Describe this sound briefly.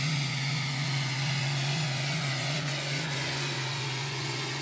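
International Harvester 1256's turbocharged diesel engine pulling a sled under heavy load, holding a steady high speed with a high whine above the engine note.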